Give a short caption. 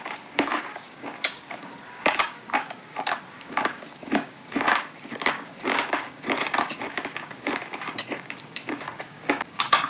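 Pomegranate arils chewed close to the microphone.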